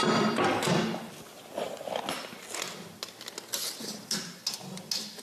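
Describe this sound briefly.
Handling of measuring and marking tools against drywall.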